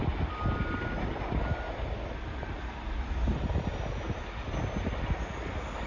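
Outdoor winter field sound: wind buffeting the microphone over a steady low rumble, with a few faint short beeps in the first two seconds.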